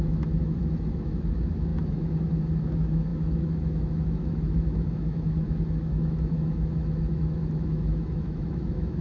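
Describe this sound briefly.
Airbus A320 turbofan engines at low taxi thrust heard from inside the cabin: a steady, even hum with a low rumble beneath it as the airliner taxis.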